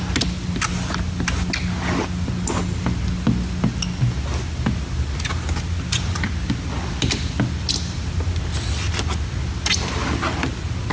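Hand squeegee and hard card scraping across wet window tint film on car door glass: faint, irregular short strokes and ticks over a steady low hum.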